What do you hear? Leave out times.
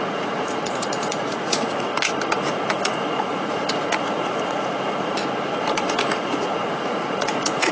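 Serving spoon clinking and scraping against a pot, a skillet and a ceramic bowl as food is dished up.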